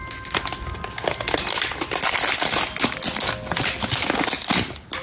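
Foil blind-box bag crinkling as hands work it open to take out the figure, an irregular rustle that is loudest about two to three seconds in and stops near the end.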